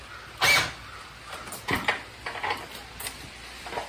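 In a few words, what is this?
cordless drill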